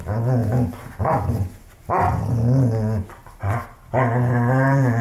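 A dog growling in play as it tugs at a shoe: a run of about five throaty growls whose pitch rises and falls, the loudest starting about two seconds in.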